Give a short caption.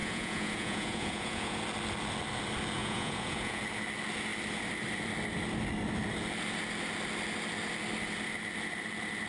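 Motor hang glider (trike) engine throttled up to full power for takeoff.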